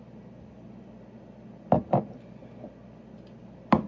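A water bottle being handled while drinking from it, making two quick knocks about halfway through and a sharper knock just before the end as it is lowered.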